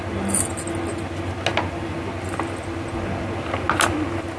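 Crinkling and crackling of a plastic insecticide powder packet being handled, with a few sharp clicks; the loudest is a close pair about three and a half seconds in.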